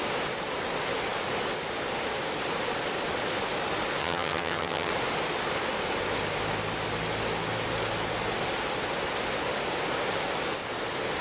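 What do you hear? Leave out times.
Steady rush of river water pouring over broad rapids.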